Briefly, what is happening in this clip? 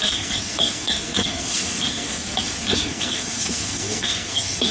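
Long yellow noodles stir-frying in a steel wok: a steady sizzle of hot oil, with a metal spatula scraping and clacking against the pan in quick, irregular strokes as the noodles are tossed.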